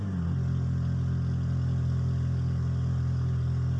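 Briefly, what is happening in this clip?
A vehicle engine running steadily with a low drone.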